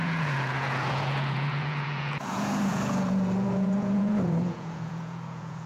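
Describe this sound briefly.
Traffic noise as cars pass on a multi-lane road, in several short cuts.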